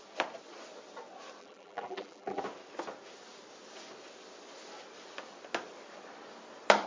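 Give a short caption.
Sharp plastic clicks and knocks from a Mercedes W210 bonnet's cabin air intake duct and its trim as hands press and work along its edge.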